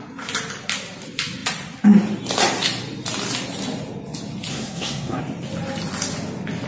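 Fingers crushing and mixing small red Hei-Yai fruits with green chilli and salt on a plate: many irregular short wet squishes and light clicks, a little louder about one and a half to two and a half seconds in.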